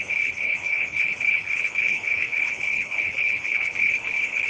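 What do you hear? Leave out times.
A small green frog calling with its vocal sac inflated.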